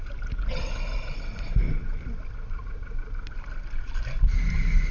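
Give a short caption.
Sea water sloshing and splashing around a camera held right at the surface as a swimmer moves through it, in several loud, uneven bursts.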